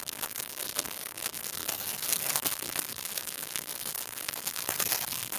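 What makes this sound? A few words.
room noise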